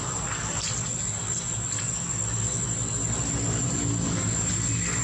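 Steady high-pitched insect drone, likely cicadas or crickets, with a soft rushing noise swelling near the end.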